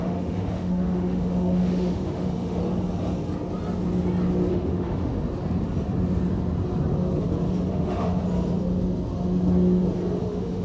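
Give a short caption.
Tomorrowland Transit Authority PeopleMover car running along its track.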